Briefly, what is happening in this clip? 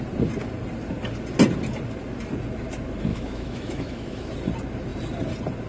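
Van cabin noise while manoeuvring slowly: a steady low engine and road rumble, with scattered clicks and knocks.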